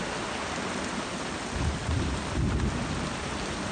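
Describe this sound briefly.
Steady rain falling through forest during a thunderstorm, with thunder rolling in.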